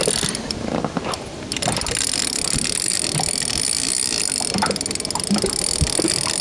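Open-water boat ambience on a small inflatable boat: a steady low wash of water and wind, with a few light knocks scattered through it.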